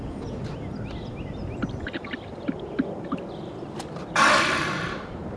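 Outdoor background with faint bird chirps and scattered light clicks, then a loud hiss lasting under a second about four seconds in, fading away.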